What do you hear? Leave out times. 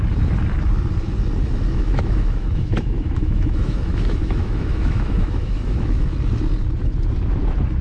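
A mountain bike ridden over a dirt and gravel track, heard from a camera mounted on the bike. The tyres rumble over the ground, wind buffets the microphone, and the bike rattles and knocks frequently over bumps.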